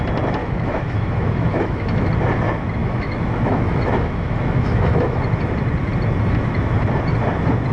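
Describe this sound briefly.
Interior running noise of a JR West 521 series 0 electric train between stations: a steady rumble of wheels on rails with scattered clicks from the track.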